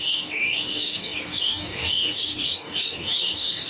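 Many small caged birds, lovebirds among them, chirping at once in a dense, continuous twittering chatter. A faint steady low hum runs underneath.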